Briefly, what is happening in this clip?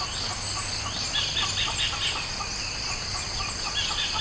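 Outdoor ambience of a steady, high-pitched insect drone.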